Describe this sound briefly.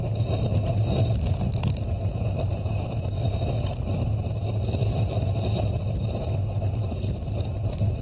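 Steady rush of wind and road noise on a camera moving fast down a paved mountain road, with a constant low rumble.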